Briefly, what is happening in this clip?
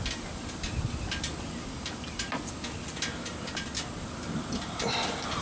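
Steak starting to sizzle on a Pit Boss gas griddle that went on cold and is heating up with all three burners on high, giving scattered small pops and crackles over a low steady rumble.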